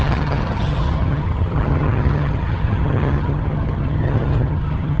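Steady city road traffic noise heard from a moving bicycle.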